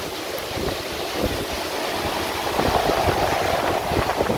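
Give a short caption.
Wind buffeting the microphone in uneven gusts, with surf in the background.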